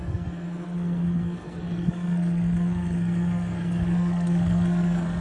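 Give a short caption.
An engine running steadily at idle with an even low hum, over street ambience.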